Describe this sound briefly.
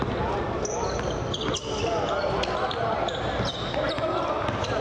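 Live indoor basketball game sound: a ball dribbling on a hardwood court, with short high sneaker squeaks several times and indistinct voices echoing through the gym.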